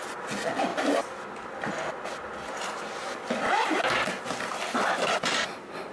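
A nylon The North Face backpack being handled and zipped on a wooden table: fabric and zipper rasping and rubbing, with scrapes against the tabletop. It comes in several short bursts, the loudest about four and five seconds in.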